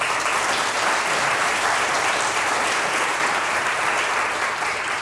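Audience applauding, the clapping starting all at once and tapering off near the end.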